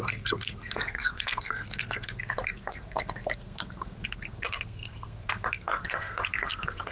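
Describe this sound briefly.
Two cats eating raw minced meat, close-miked: a continuous run of wet chewing smacks and clicks.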